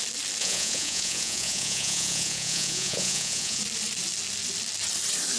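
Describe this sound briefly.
Onion-tomato masala sizzling steadily in hot oil in a kadhai while being stirred with a spoon.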